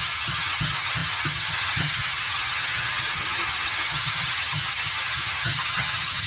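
Steady background hiss with faint, soft, irregular sounds of hands pressing and spreading oiled dough thin on a wooden table.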